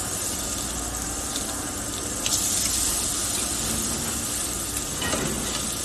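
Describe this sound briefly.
Thick slabs of pork sizzling steadily on a tabletop Korean barbecue grill. A few sharp metal clicks stand out as tongs and scissors turn and cut the meat on the grill plate.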